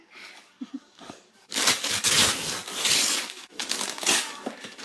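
Wrapping paper crinkling and tearing: a few scattered rustles, then a dense stretch of paper being torn and crumpled from about two seconds in, easing off near the end.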